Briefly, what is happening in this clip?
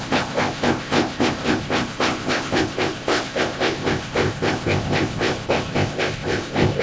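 1924 H.K. Porter saddle-tank steam locomotive working hard at full throttle and short cutoff: a steady, even rhythm of loud exhaust beats from the stack over a constant steam hiss.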